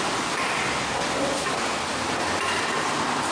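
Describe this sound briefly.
Footsteps on a tiled underpass floor: a few scattered steps.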